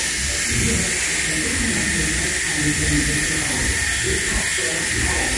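Pen-style rotary tattoo machine running steadily, a constant high whine over an even hiss.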